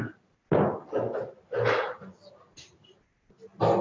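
A person's voice: the tail of a laugh, then several short vocal bursts in quick succession and one more near the end.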